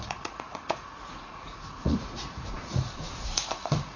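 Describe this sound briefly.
Dogs, among them a Jämthund puppy, play-fighting.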